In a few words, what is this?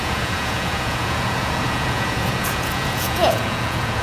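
ambient noise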